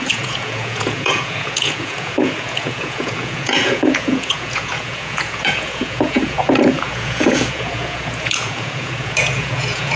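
Close-up eating sounds: chewing, with scattered light clicks of a spoon and chopsticks against a plate, over a low steady hum.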